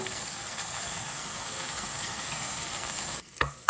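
Pan-fried tofu sizzling in a frying pan with a little sauce, a steady hiss. Near the end it cuts off, followed by a couple of sharp knocks.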